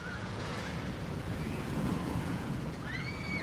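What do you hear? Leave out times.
Steel roller coaster train rumbling along its track, growing louder as it passes, with wind buffeting the microphone.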